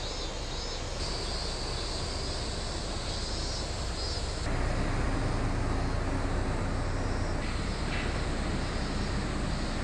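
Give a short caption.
Outdoor ambience that changes in abrupt steps: a steady hiss.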